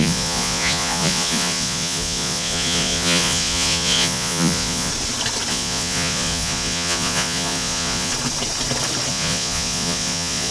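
Water running steadily from a hose across a fish-cleaning table, with a few faint clicks and knocks of a large halibut being handled on the table about three to four seconds in.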